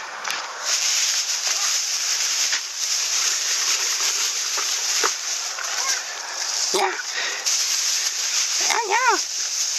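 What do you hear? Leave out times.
Metal fan-shaped leaf rake scraping over bare soil and dead grass in repeated uneven strokes, with leaves and debris rustling.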